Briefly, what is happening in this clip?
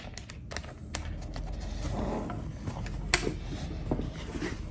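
Hands feeding a rope through the metal eyelets of a heavy canvas hood and hooking it onto rope hooks: rustling of canvas and rope with scattered small clicks and taps.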